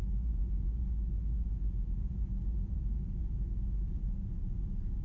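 Steady low rumble of a semi-truck's idling diesel engine, heard from inside the sleeper cab.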